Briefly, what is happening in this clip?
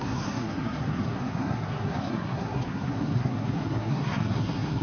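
Steady road-traffic noise from passing vehicles.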